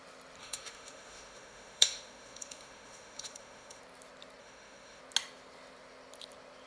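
Close-miked eating by hand: wet mouth noises, chewing, lip smacks and finger licking, scattered with small clicks. Two sharp clicks stand out, the loudest about two seconds in and another about five seconds in. A faint steady hum runs underneath.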